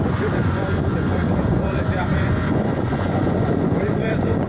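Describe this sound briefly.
Wind buffeting a handheld phone's microphone.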